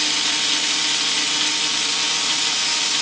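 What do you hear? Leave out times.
Personal blender's motor running steadily at high speed, grinding whole almonds into coarse almond meal, with a steady motor hum over the grinding noise.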